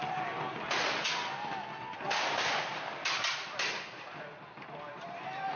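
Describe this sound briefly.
Black-powder muskets firing blank charges in a ragged volley.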